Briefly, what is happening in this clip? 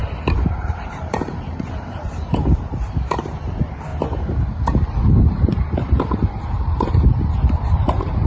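Tennis balls being struck by rackets and bouncing on a clay court during groundstroke practice.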